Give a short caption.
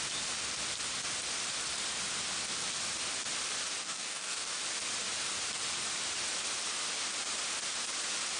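Steady rain falling hard during a thunderstorm.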